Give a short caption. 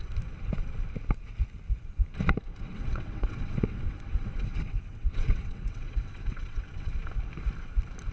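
Mountain bike ridden fast down a dirt and gravel trail: a steady rumble of wind on the microphone and tyres on the ground, with frequent sharp knocks and rattles from the bike over bumps.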